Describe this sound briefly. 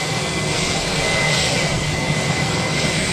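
Airbus A320-232's IAE V2527 turbofan engines running, a steady rushing jet noise with a high, steady fan whine over a lower hum.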